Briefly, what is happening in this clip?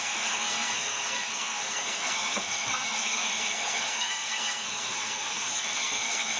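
Sawmill band saw running and cutting timber: a steady, loud hiss with several high whining tones held throughout.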